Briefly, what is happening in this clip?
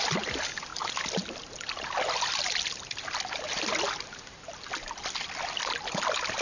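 Irregular splashing and dribbling of water as a hooked burbot is pulled out of the water and landed.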